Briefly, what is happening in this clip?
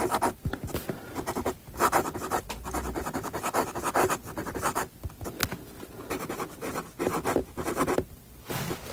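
Steel medium italic nib of a Conid Bulkfiller Regular fountain pen scratching faintly across paper as it writes, in clusters of short strokes with brief pauses between words. The nib is a sharp italic grind that gives noticeable feedback.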